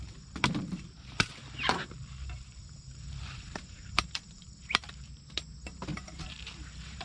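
A series of sharp, irregular knocks and snaps, about a dozen over several seconds, with a steady low rumble underneath.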